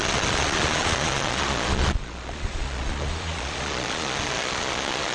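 Sea water washing and splashing against the rock walls of a sea cave, with wind rushing on the microphone and the low steady hum of a small tour boat's motor underneath. The loud rushing drops away suddenly a little over one and a half seconds in, leaving the quieter water and hum.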